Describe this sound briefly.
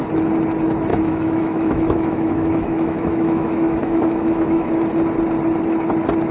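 DIY electric railcart rolling along the track: a steady whine holding one pitch over the rumble of its wheels on the rails, with a few faint clicks.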